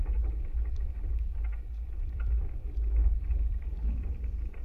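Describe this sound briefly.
Vibration of a tall wooden maypole and its taut stay wires, picked up through contact microphones on the structure: a steady deep rumble with scattered small ticks.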